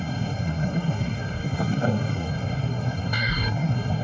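Steady low rumble of outdoor background noise, with a brief high-pitched tone a little after three seconds in.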